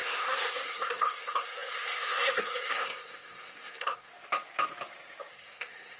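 Wooden spatula stirring and scraping mutton frying in an open metal pressure cooker, with a faint sizzle, followed by three sharp knocks of the spatula against the pot a little past the middle.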